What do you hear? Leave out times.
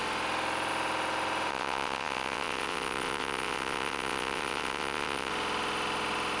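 Hoover washing machine on its final spin with a badly unbalanced load: the motor and drum run loud and steady, with a steady high whine.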